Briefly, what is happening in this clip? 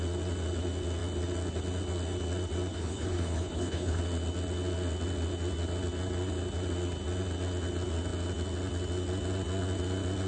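Homemade propane pulsejet, built from a Coleman propane tank, running with a loud, steady low drone.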